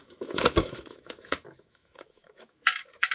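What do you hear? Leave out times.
Thin clear plastic packaging crinkling and crackling as hands work an action figure free of it, full of small sharp clicks.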